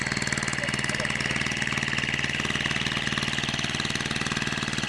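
A boat's engine running steadily with a fast, even beat.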